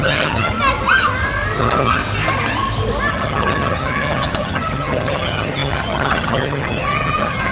ambience at river Drava, lovely place, early sunday evening.